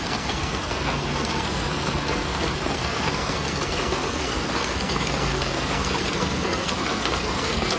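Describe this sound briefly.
Steady rain falling and pattering on the yard and patio surfaces, an even hiss.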